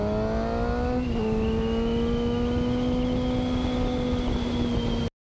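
Suzuki GSX-R sportbike engine pulling under acceleration, its note rising steadily. About a second in the pitch dips briefly, then it holds nearly steady, with wind noise underneath. The sound cuts off abruptly near the end.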